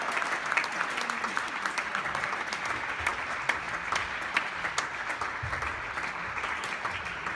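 Spectators applauding, a dense patter of many hands clapping that dies down near the end.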